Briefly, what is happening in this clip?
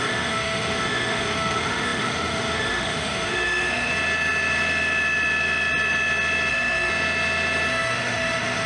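Helicopter running steadily, heard from on board.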